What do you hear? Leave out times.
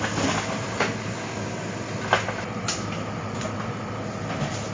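Backhoe loader's diesel engine running steadily while the machine works through thick brush. Over it, branches and undergrowth crack and snap over and over, in irregular bursts.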